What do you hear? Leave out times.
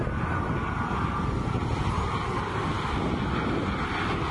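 Loud, steady jet noise from fighter jets passing in formation.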